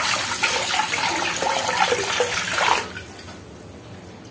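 Water poured from a steel vessel into a pressure cooker, splashing onto the perforated steel stand inside. The steady pouring stops about three seconds in, and a light click follows near the end.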